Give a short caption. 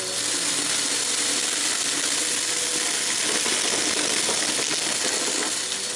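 Bissell upright vacuum cleaner running on carpet with a steady motor hum and a high whine.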